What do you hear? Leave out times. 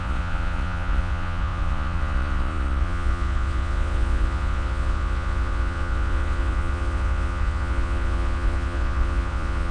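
A 2015 Kawasaki ZX-14R's 1441 cc inline-four idling steadily just after a start.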